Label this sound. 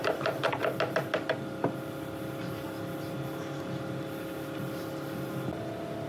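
chisel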